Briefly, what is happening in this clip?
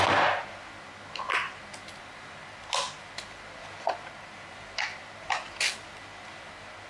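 A series of irregular sharp clicks and knocks, about eight in all.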